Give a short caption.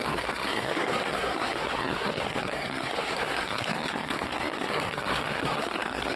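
Underwater crackling of snapping shrimp on a coral reef: a dense, steady mass of tiny pops like frying fat, swelling louder now and then.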